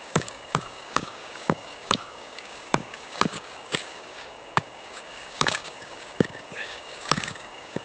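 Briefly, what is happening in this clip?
A wooden baton striking the spine of a fixed-blade Fällkniven A1 knife to split firewood (batoning). There are about two dozen sharp knocks, irregularly spaced and sometimes bunched two or three in quick succession.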